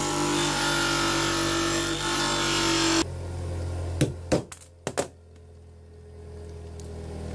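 Bench grinder running with a motorcycle roller chain held against its wheel, grinding down the heads of a link's rivet pins; the steady grinding stops abruptly about three seconds in. Then four metal-on-metal strikes of a hammer on a punch driving the pins out of the chain on a small anvil: two a moment apart, then a quick pair.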